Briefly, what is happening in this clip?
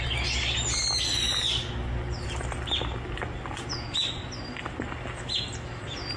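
Wild birds chirping and calling in short, scattered high calls.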